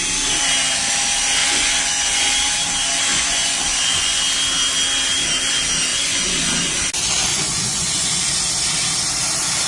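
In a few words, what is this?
drill brush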